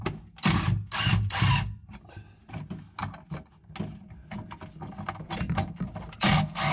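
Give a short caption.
Cordless drill/driver running in short bursts to back screws out of a refrigerator's evaporator fan bracket.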